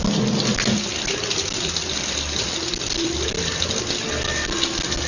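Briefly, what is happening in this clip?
Kitchen faucet running, a thin stream of water splashing steadily into the sink.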